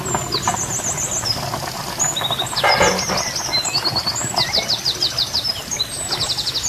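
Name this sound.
pouring water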